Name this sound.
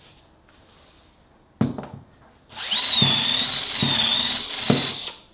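drill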